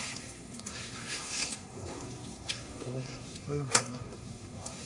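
Boiled soya chunks squeezed by hand, water squishing out and dripping into the pan of cooking water, with three short sharp clicks in the second half.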